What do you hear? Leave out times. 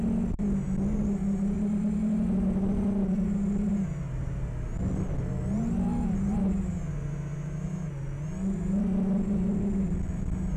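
FPV racing quadcopter's motors and propellers whining, heard from its onboard camera.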